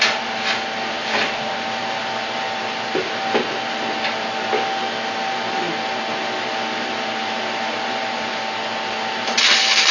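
Steady hum with a few light metal clicks and knocks. About nine and a half seconds in, a welding arc strikes on the steel frame and crackles loudly.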